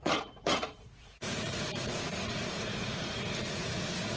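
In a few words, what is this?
hammer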